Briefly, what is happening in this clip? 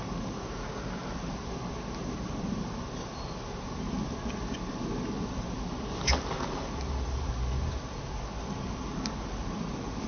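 A steady high-pitched insect trill that runs on without a break.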